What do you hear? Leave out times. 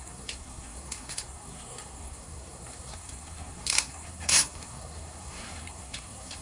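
Hand tool clicking and ticking as a bolt is driven into a chainsaw's plastic housing.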